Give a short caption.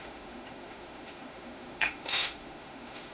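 Four short clinks of metal against a pot of boiling broth.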